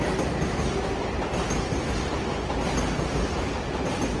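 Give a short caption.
R188 subway train on the 7 line running by at speed, a steady heavy rumble with its wheels clacking in small groups over the rail joints.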